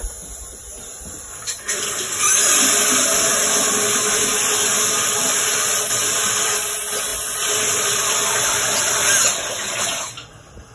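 Rushing water in the building's plumbing, from upstairs. It starts about one and a half seconds in, swells a moment later, runs steadily for about eight seconds and then stops abruptly.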